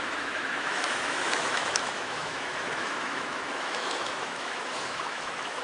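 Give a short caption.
Stream water running steadily, a constant rushing hiss.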